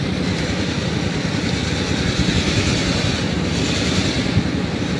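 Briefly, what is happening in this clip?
Wind buffeting the microphone outdoors: a steady, fluttering low rumble with a faint hiss above it.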